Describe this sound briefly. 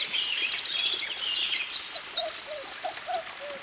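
Wild birds singing, with many quick high chirps and trills in three long bouts separated by quieter gaps, and short lower calls mixed in.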